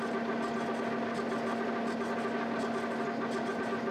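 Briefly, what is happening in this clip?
Milling machine running with a loud, steady hum as its face mill decks the top of an overheated Cummins 4B block, taking the warp out of the deck.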